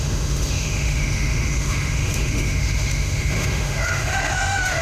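A cat chewing and tearing at a piece of raw chicken, with scattered small wet clicks over a steady low rumble. About four seconds in, a pitched call from another animal joins in.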